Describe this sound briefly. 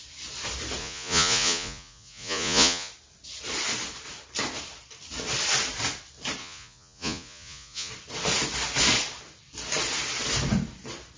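Rustling and crinkling of protective foam and paper wrap being pulled off a carbon-fibre bike frame: irregular handling noises, swishes and crackles.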